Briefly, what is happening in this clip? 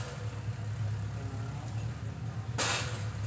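A steady low hum.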